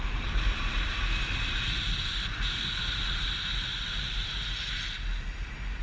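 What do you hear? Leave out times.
Wind rushing and buffeting over the camera microphone during a skydive.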